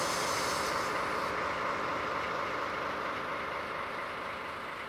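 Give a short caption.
A JNR Class DD51 diesel-hydraulic locomotive's engines run steadily as it rolls slowly past at close range, hauling flat wagons loaded with rails.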